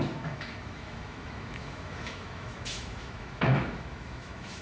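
Wall-hung kitchen cabinet shutter on concealed hinges being swung open and shut: a sharp knock just after the start and a louder knock about three and a half seconds in.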